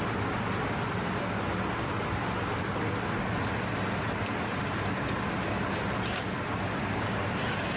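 A steady, loud machine hum with a low drone, dipping briefly near the end, with a few faint clicks.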